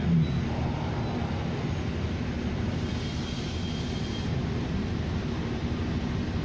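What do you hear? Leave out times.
Cabin sound of a 2007 New Flyer D40LFR diesel city bus under way.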